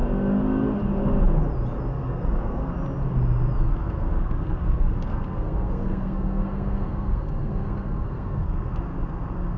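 Car engine and road noise heard from inside the cabin while driving. The engine note climbs and then drops about a second in.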